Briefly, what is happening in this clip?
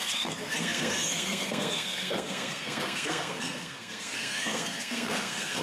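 Radio-controlled monster trucks' electric motors and gears whining at full throttle, the pitch rising and falling as they speed up and slow down, with tires squealing on the concrete floor and short knocks as the trucks hit the ramps.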